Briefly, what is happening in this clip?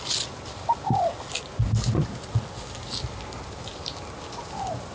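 Wild turkeys clucking softly while they feed: short, scattered, falling notes, with light ticks and rustles from the grass and a few low thumps.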